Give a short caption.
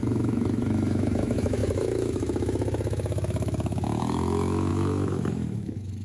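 Small-displacement 125cc pit bike engine running, blipped up and down in pitch a few times as the rider pulls away.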